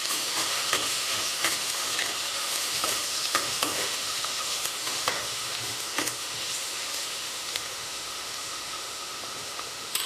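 Chopped onion sizzling in hot oil with whole spices in a metal pot, stirred with a steel spoon that scrapes and clicks against the pot now and then. The onion is being fried until golden brown. The sizzle eases off towards the end.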